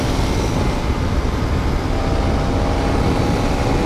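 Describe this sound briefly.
A motorcycle on the move.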